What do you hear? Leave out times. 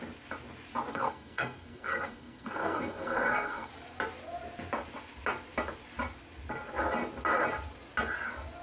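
Wooden spatula stirring and scraping fish mash in a black wok, over the sizzle of it frying.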